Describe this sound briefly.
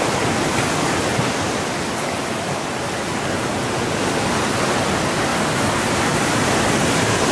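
Ocean surf washing in over a rocky beach.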